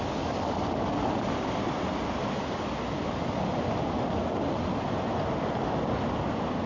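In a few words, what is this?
street ambience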